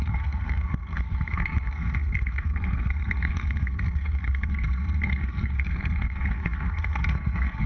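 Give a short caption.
A mountain bike riding over a dry dirt trail: a steady rumble of wind on the microphone and tyres on dirt, with many small clicks and rattles from the bike over the rough ground.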